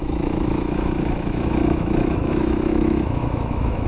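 Honda CRF450R's single-cylinder four-stroke engine running at low, easy revs, with the throttle easing off twice, the second lull near the end before it picks up again.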